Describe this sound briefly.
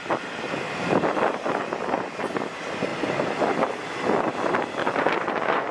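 Intermodal freight train cars carrying trailers and stacked containers rolling past, a steady rumble of wheels on rail with irregular clicks and knocks running through it.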